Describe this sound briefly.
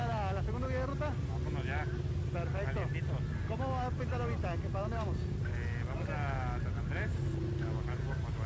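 Several off-road side-by-side UTV engines idling in a loud, steady low drone, with voices chattering over them.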